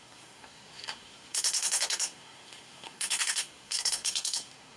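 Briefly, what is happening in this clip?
Nail gun firing into wooden trim in runs of sharp clacks.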